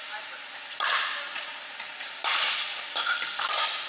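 Pickleball paddles striking a hollow plastic pickleball in a rally: four sharp pops, the loudest about a second in, each with a short echo from the large indoor hall.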